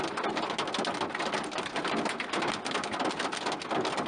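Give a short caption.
Hail and rain pelting a car, heard from inside the cabin: a dense, steady clatter of small sharp impacts.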